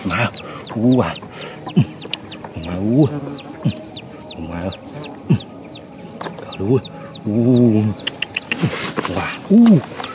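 Chickens clucking in short calls while a person calls them in with repeated "ma". Throughout, a thin high chirp repeats two or three times a second, and a louder, noisier burst comes near the end.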